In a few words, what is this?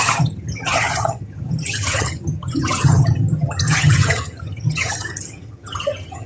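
wading footsteps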